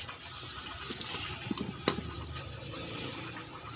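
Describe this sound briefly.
Sautéed carrots, potatoes and bell pepper being tipped and scraped out of a steel pot into a pot of simmering chicken curry.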